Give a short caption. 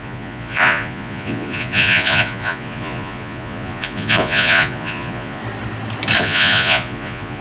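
Chef's knife cutting an onion on a wooden cutting board.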